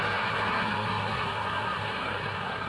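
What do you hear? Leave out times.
Swaraj 855 tractor's diesel engine running steadily under load as it pulls a rotavator through a flooded, muddy paddy.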